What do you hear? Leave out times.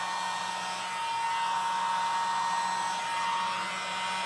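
Tiny handheld electric air blower running steadily, its motor giving a high, even whine.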